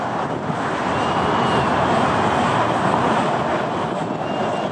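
Steady rushing jet-engine noise from an Airbus A380 rolling out on the runway just after landing.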